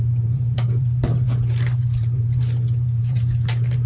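Soft, scattered clicks and rustles of small paper pieces being handled and placed on a card, over a steady low hum.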